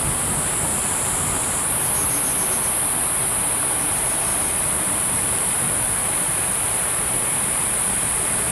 桃米溪, 紙寮坑, 桃米里 - Sound of water and Insect
Bridge, Insect sounds, Sound of water, The sound of thunder
Zoom H2n MS+XY +Spatial audio